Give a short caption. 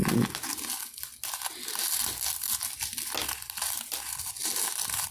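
A Java Chip Oreo cookie crushed in a fist: dry crackling and crumbling of the wafers.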